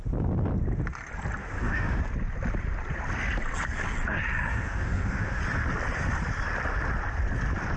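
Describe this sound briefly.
Wind buffeting a helmet-camera microphone, with rough sea water sloshing and splashing against a capsized dinghy's hull.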